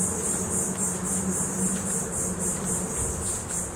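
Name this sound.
insects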